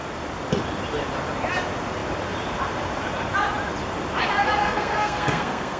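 Open-air football pitch ambience: a steady wash of outdoor noise with football players shouting and calling to each other, loudest just past halfway through, and a single thud about half a second in.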